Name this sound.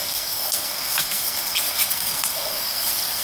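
mud patting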